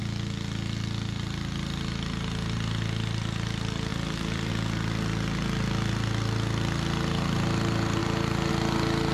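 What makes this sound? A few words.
lawn mower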